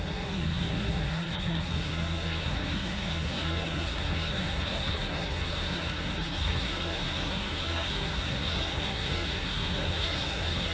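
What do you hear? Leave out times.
Homemade jet boat running steadily under power.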